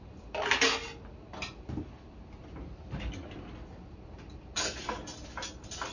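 Kitchen utensils clattering and clinking against pots and dishes: a loud clatter about half a second in, a few scattered knocks, then a quick run of clinks near the end.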